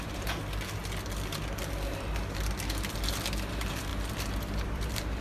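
Steady low hum with a scattering of faint clicks and ticks.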